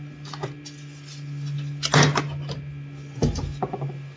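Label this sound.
fluid reservoir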